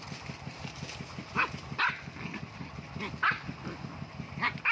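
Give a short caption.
A dog barking in short, sharp single barks and pairs at irregular intervals, over a steady low motor hum.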